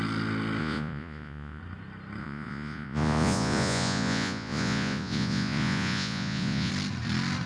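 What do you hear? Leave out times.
Can-Am Renegade 1000 quad's V-twin engine revving hard, its pitch rising and falling again and again as the throttle is worked over the dirt.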